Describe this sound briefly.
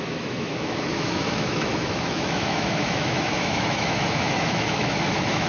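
Toyota Fortuner's six-cylinder engine idling steadily.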